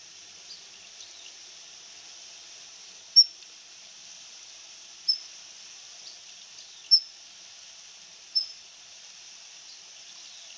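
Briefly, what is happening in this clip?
Black-faced bunting giving thin, very high 'tsi' calls, a few short notes often in pairs.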